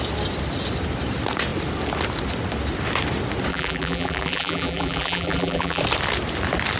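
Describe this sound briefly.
Bare hands crushing and crumbling chunks of reformed gym chalk (calcium and magnesium chalk pressed with cornstarch).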